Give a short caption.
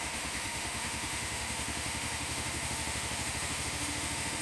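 Sawmill bandsaw and its drive running steadily and loudly.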